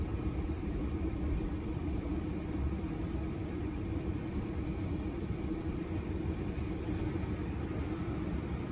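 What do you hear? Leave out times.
Steady running noise inside a moving National Express West Midlands single-deck bus: a drone with road rumble beneath it, unbroken throughout.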